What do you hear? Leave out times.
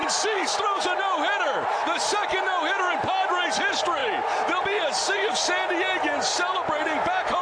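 Radio play-by-play of a baseball game: the announcer calls excitedly over a cheering ballpark crowd just after the game-ending catch in the outfield.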